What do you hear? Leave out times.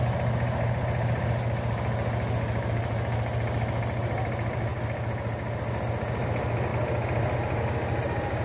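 Engine-driven paddy thresher running steadily: a small engine's constant hum with the threshing drum's whirring and rattling as rice stalks are fed in.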